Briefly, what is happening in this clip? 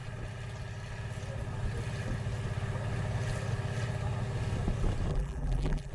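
Farm tractor engine running steadily with an even low beat.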